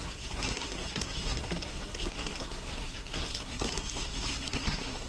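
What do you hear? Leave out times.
Dog buggy pushed along a gravel path: its wheels and the walker's steps crunching and crackling over the stones without a break.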